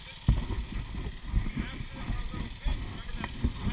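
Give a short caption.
Dirt bike engines idling with a steady low pulsing.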